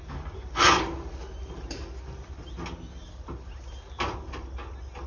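Rope and tarpaulin scraping and rubbing as men work on a tipped-over loaded trolley, with a louder rasping scrape about a second in and lighter scrapes and knocks near the end. A steady low rumble runs underneath.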